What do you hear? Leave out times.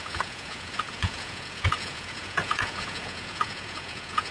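Computer keyboard and mouse clicking.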